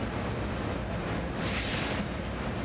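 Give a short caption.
Commuter train of bilevel passenger coaches rolling past, a steady loud rumble of wheels on rail.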